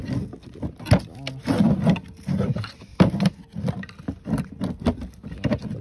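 Irregular metal knocks and clanks from working stuck brake pads loose in a Toyota Avalon's rusty rear brake caliper bracket.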